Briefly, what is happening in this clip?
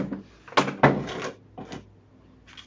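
Objects being handled and set down on a work surface: a series of separate knocks and clunks.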